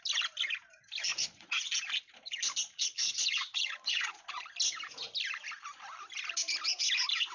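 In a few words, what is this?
budgerigar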